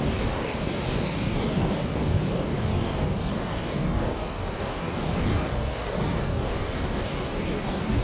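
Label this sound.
wind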